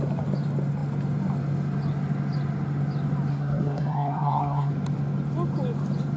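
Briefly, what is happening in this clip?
Hoofbeats of a two-horse carriage team trotting over grass and dirt, over a steady low hum and background voices.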